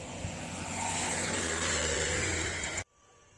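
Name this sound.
vehicle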